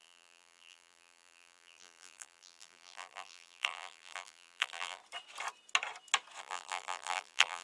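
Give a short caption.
Paper and latex-gloved hands rustling and crinkling as resin is worked into the holes of a fibreglass panel.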